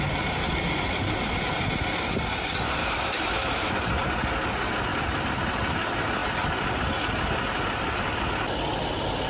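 Fire engine idling steadily, with a few sharp knocks about two and a half seconds in.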